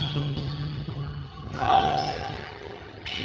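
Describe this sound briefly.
A volleyball being struck during a rally in a gym: several sharp slaps of the ball off hands and forearms, ringing in the hall, with players calling out between the hits.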